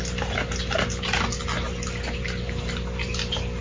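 Dog chewing a small crunchy biscuit treat: soft, irregular crunches and mouth clicks over a faint steady hum.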